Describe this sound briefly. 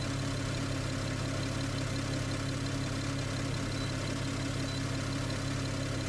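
Porsche 987 Cayman/Boxster flat-six engine idling steadily, heard from inside the cabin.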